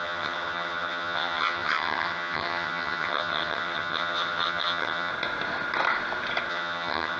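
Melted butter sizzling in a frying pan, a steady hiss with frequent sharp pops and crackles from about one and a half seconds in.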